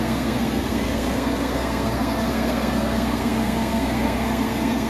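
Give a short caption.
Diesel engine of a Western Star hi-rail grapple truck running steadily close by, a low, even hum with no knocks or changes.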